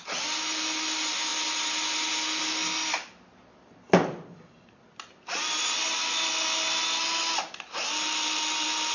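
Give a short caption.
Cordless drill driving a 5/16 UNF tap into threaded holes in a steel pedal tower, chasing rust and blasting sand out of the threads.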